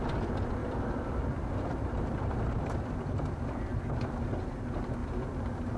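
Road and engine noise inside a car's cabin as it drives along a narrow, rough country road, with a few faint ticks and rattles.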